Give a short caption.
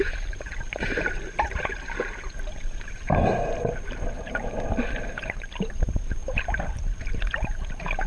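Muffled underwater sound through a GoPro's waterproof housing.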